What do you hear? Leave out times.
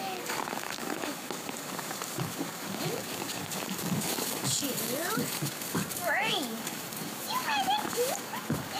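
Crunching steps on packed snow throughout.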